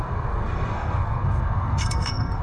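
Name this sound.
tent poles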